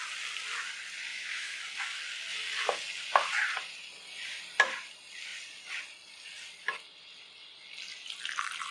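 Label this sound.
frying food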